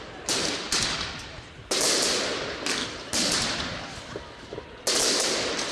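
Fireworks going off: four sharp bangs about every second and a half, each followed by a dense crackle that fades away.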